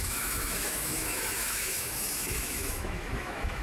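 A steady high hiss that cuts off about three seconds in, over a low rumble.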